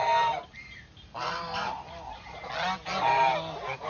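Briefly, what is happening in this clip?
A flock of brown Chinese geese honking continuously, many calls overlapping.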